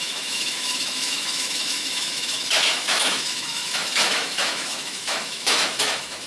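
K'Nex fruit machine mechanism running with a steady whirr, then a handful of sharp plastic clicks and clacks from about three seconds in.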